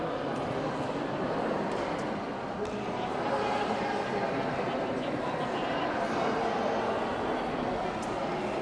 Small hall ambience at Opole main train station. There was a large group of people at the moment of recording. Gear used: Sony PCM-D100.